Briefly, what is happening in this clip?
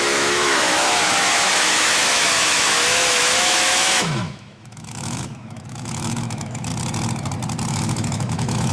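Pulling vehicle's engine at full throttle under load, its pitch climbing steadily and wavering near the top.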